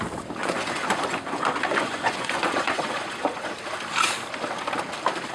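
Swamp water buffalo hooves knocking irregularly on the wooden planks of a raised pen as the animals walk down one by one into the water, with a short splash about four seconds in.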